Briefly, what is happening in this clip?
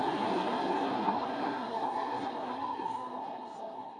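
London Underground Jubilee line train in motion, heard from inside the carriage.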